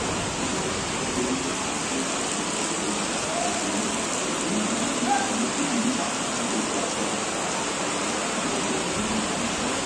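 Heavy rain pouring down on the station platform and tracks, a dense, even hiss of water that stays steady throughout.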